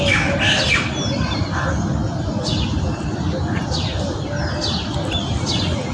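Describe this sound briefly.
Morning birds calling.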